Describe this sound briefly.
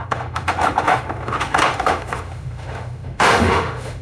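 Clear plastic packaging tray being handled and pulled apart: a run of short crackles and clicks.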